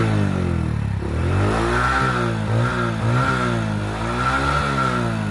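Freshly rebuilt motorcycle engine being revved in repeated throttle blips, its pitch rising and falling several times: a test run after a full engine overhaul, checking that it runs clean.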